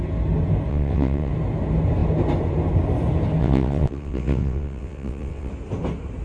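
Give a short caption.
Passenger train heard from inside the carriage.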